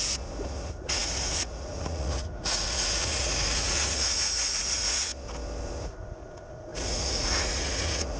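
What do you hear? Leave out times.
Arc welding on the steel front bumper.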